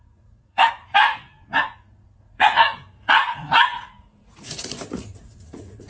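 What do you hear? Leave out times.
Dog barking.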